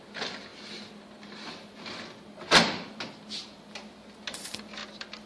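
Plastic clicks and knocks from handling the parts of a Canon imageRUNNER copier: the drum cartridge and the latch at the toner compartment. One sharp, loud knock comes about two and a half seconds in.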